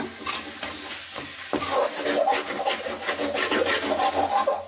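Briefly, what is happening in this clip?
A metal spatula scraping and stirring chicken pieces, onions and chillies around an aluminium kadai, with irregular scrapes and clinks against the pan.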